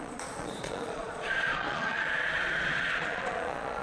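A table tennis ball clicks sharply twice, off bat and table, in the first second. From about one and a half seconds in, a loud voice rises above the background chatter of the hall and holds for about a second and a half.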